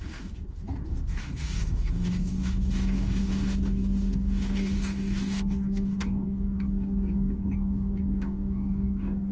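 Handling and rustling noises inside a car cabin, busiest in the first half, over a low rumble. A steady low hum sets in about two seconds in and holds to the end.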